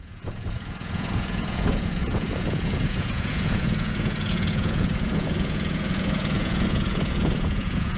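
Skid-steer loader engine running steadily while the loader works a pile of dirt with its bucket; the sound fades in from silence at the start.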